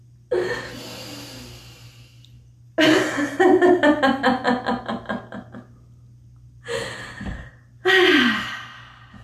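A woman breathes in audibly, then laughs heartily in a long run of quick 'ha ha' pulses, takes another breath and lets out a falling, voiced sigh: deliberate laughter-exercise laughing.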